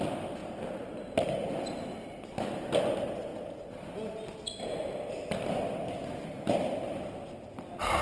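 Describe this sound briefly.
Padel rally.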